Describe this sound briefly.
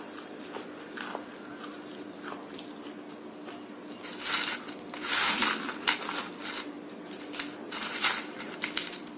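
Crunching and chewing of crisp papdi gathiya (fried gram-flour strips), with small crackles throughout.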